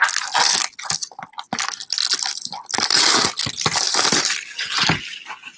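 Plastic shrink wrap being torn and pulled off a trading-card box, a run of irregular crinkling and crackling that stops suddenly near the end.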